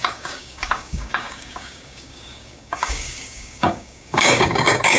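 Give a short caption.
Wooden spoon knocking against a ceramic bowl and a pan as cooked rice is scooped and pressed into the bowl: a string of separate sharp taps.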